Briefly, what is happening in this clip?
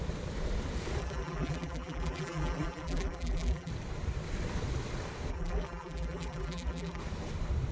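Small waves washing in and out on the beach, with wind buffeting the microphone in a steady low rumble.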